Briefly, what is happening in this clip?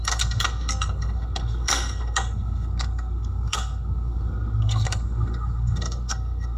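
Scattered small metallic clicks and taps of hands and tools working around the spark plug of a grass cutter's small engine, with a few sharper knocks; the engine is not running.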